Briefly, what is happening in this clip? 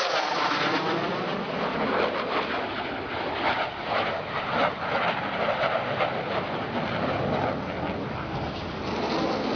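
A USAF Thunderbirds F-16 Fighting Falcon's jet engine roaring loud as the fighter passes and pulls up into a climb.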